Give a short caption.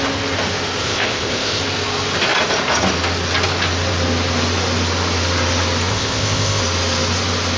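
Doosan DX200A hydraulic excavator's diesel engine running under load, a steady low drone, while loads of rock and soil drop into a dump truck bed with irregular clanks and thuds.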